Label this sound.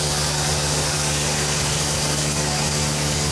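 CNC saw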